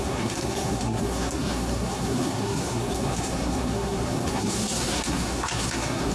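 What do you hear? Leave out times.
Inside a crowded JR Yamanote Line commuter train car: the train's steady low rumble.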